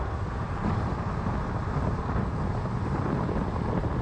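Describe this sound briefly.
Wind rumbling on the microphone with steady rolling noise from fat-bike tyres on an asphalt path, a faint even hum running through it.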